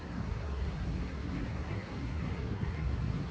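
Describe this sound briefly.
Steady road traffic noise from the avenue: a continuous low rumble of passing vehicles.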